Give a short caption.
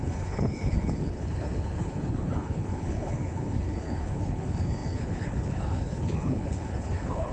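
Monte Generoso rack railway carriage running along the track, heard from inside: a steady, loud low rumble with faint high whining tones above it.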